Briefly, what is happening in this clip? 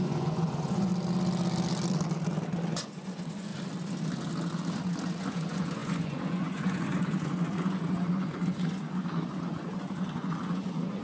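Corvette C6.R GT race cars' V8 engines running at a loud, steady idle while the cars roll slowly.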